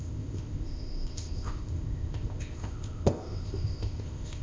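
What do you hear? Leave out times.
Close-up eating sounds: small wet clicks and smacks of chewing and of fingers working food on plates.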